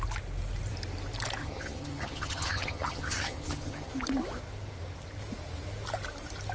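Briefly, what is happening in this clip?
Small octopuses being rinsed by hand in a shallow running stream: irregular splashes and drips of water over the stream's steady flow.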